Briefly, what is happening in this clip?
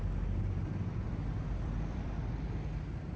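Road traffic on the adjacent street, with a steady hum of engines and tyres.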